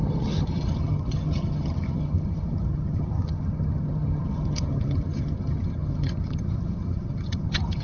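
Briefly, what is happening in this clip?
A steady low rumble, with scattered faint scrapes and clicks of fingers digging a white mushroom out of the soil and dry leaf litter.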